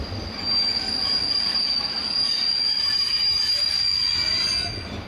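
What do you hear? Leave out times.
Steel wheels of a slowly shunted train of loaded car-transport wagons squealing on the rails.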